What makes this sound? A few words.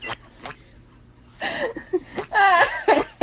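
laughter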